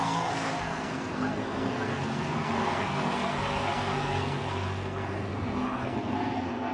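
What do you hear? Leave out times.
A field of dirt modified race cars running at speed around the oval, their V8 engines loud and continuous, with engine notes rising and falling as cars pass and get on and off the throttle.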